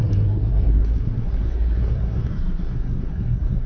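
Vintage bus on the move, heard from inside: a steady low engine rumble with road noise.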